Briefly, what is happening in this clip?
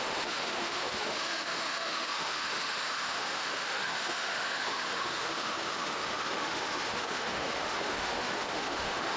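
Motorboat under way: a steady rush of wind and water over the engine noise.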